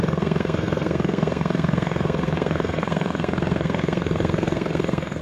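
Eurocopter Tiger attack helicopter running, its rotor blades beating at a steady fast rate over the engine noise, fading out near the end.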